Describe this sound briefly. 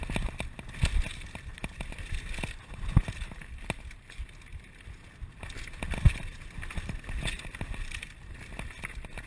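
Mountain bike riding fast down a rough dirt trail: the bike rattles and clunks over bumps, with sharp knocks.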